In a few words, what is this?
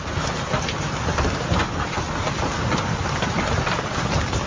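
hail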